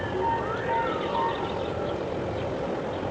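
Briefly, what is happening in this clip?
A distant siren wailing.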